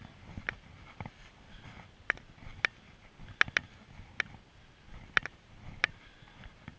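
A hiker walking up a rocky forest trail: about a dozen sharp, uneven clicks, roughly one every half second to second, over a faint low scuffing of steps. The loudest click comes near the end.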